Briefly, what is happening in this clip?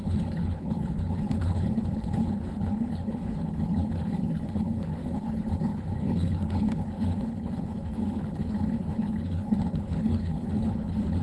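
Steady low rumble of a vehicle moving at speed, picked up by an action camera mounted on it, with no change in pitch or level.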